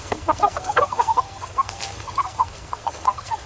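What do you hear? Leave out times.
A flock of asil chickens clucking, many short calls from several birds overlapping.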